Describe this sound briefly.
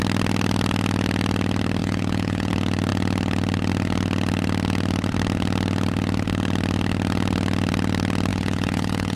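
Harley-Davidson Forty-Eight's 1200 cc air-cooled V-twin running through Vance & Hines exhausts, pulling at a steady speed.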